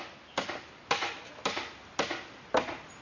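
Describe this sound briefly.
Hammering on bamboo framing.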